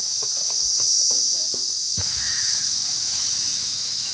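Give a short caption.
Steady high chirring of insects, with soft rustles and light taps of a hand pushing and scooping through a heap of corn flour.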